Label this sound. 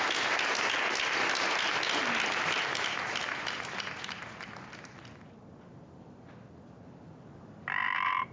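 applause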